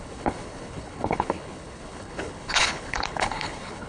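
Close handling noises: scattered sharp clicks and knocks, a quick cluster of three or four near the middle and a short rustling scrape followed by a few more clicks near the end, as a small pike is unhooked with a metal tool beside a plastic tackle box.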